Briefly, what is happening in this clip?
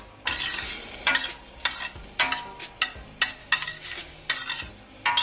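Metal spoon stirring and scraping diced onions and peppers sautéing in butter in a stainless steel pan: a quick irregular run of scrapes and clicks against the pan over a light sizzle.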